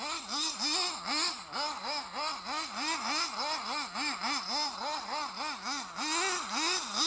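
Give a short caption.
Small nitro engine of an RC buggy revving.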